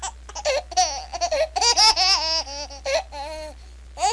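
A domestic cat meowing and yowling in a run of loud, drawn-out cries that rise and fall in pitch, ending in one long falling cry near the end. The cries are mixed with a person laughing, in quick bursts at the start.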